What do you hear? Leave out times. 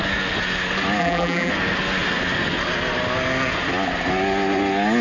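KTM 300 XC-W single-cylinder two-stroke enduro engine, through an FMF Fatty expansion chamber and Powercore silencer, revving up and down continually as the bike is ridden hard off-road.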